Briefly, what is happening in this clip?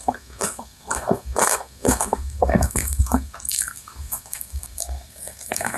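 Close-miked biting and chewing of a crème brûlée cream donut, its caramelized sugar top crunching at irregular intervals between softer chewing.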